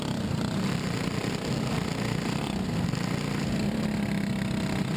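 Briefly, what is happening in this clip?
Onboard sound of a dirt-track race car's engine running hard at racing speed, a loud, steady, unbroken roar.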